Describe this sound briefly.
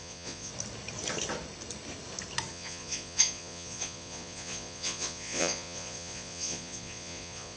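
Scattered sharp clinks and knocks of kitchen utensils and pots.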